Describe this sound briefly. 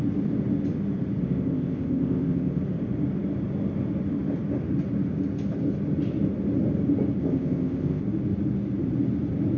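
Argo Parahyangan passenger train running along the track, heard from inside the carriage: a steady rumble with a constant low hum.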